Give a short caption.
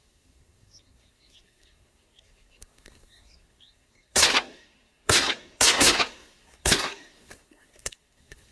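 A few high whistled bird calls.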